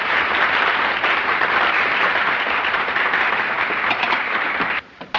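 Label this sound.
applause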